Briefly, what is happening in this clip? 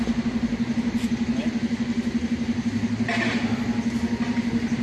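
An engine idling.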